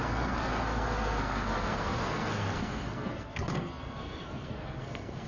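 A car rolling slowly along a street and pulling up. Its tyre and road noise swells over the first two seconds and then fades, and a sharp double thump comes about three and a half seconds in.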